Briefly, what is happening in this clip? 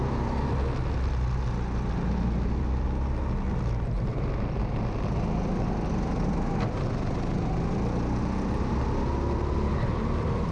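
Sodi RT8 rental go-kart engine at racing speed, picked up by a camera mounted on the kart's chassis, its revs rising and falling repeatedly through the corners over a heavy low rumble.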